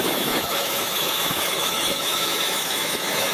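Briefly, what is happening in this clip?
Old vertical bandsaw running steadily, a hissing rush with a thin high whine from the blade.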